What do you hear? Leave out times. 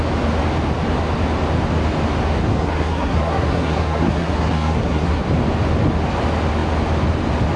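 Steady low drone of a ship's engines under a constant rush of wind on the microphone and moving water.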